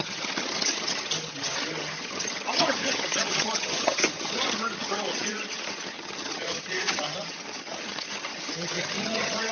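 Indistinct voices of riders talking, with irregular clicks and crackles from horses walking on the trail, the sharpest about two and a half and four seconds in.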